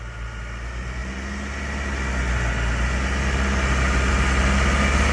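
Jeep Wrangler's engine running under load as it tows a boat on its trailer up a ramp, growing steadily louder as it comes closer.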